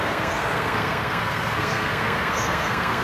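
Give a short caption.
Steady outdoor background noise: an even hiss over a low hum.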